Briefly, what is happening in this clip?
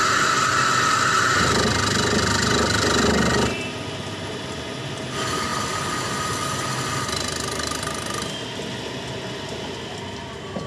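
Metal lathe facing a steel spur gear held in a four-jaw chuck.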